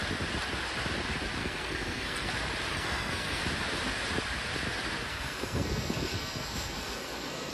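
Wind buffeting the microphone: an uneven low rumble over a steady outdoor hiss, gusting a little harder about five and a half seconds in.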